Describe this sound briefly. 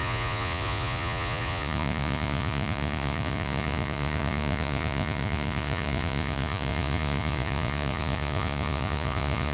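Scania R truck's inline six-cylinder diesel engine idling steadily, heard up close in the open engine bay.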